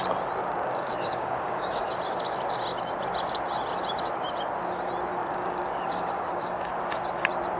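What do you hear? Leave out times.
Swallows twittering: a busy, continuous stream of quick high chirps over steady background noise.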